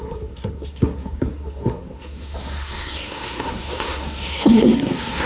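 Lakeland Terrier puppies scrabbling and playing: light claw taps and knocks on a wood floor, then a steady rustling as they root around in a fabric toy bin, with two brief vocal sounds about two-thirds of the way through.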